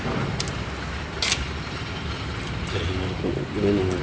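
Steady low rumble of outdoor background noise, with a short sharp click about one and a half seconds in and a person's voice briefly near the end.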